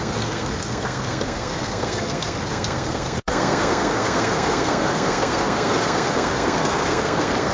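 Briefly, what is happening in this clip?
Rain falling on surfaces, a steady even hiss.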